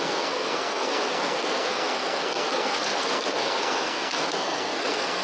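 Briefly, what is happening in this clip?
Fast mountain stream rushing over rocks at the bank, a steady hiss of water.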